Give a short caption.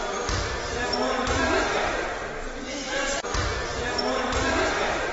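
A basketball bouncing now and then on a gym floor, with faint voices of players on the court, all echoing in a large sports hall.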